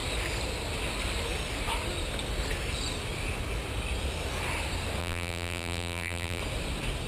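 Track-side ambience of 1/10-scale electric RC Formula 1 cars running on an asphalt circuit: a steady low rumble with faint scattered ticks and whirs. One sharp click comes about six seconds in.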